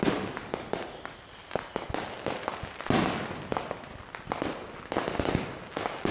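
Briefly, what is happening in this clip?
Many fireworks going off near and far: an irregular string of bangs and pops of varying loudness, several sharp and loud, with crackling in between.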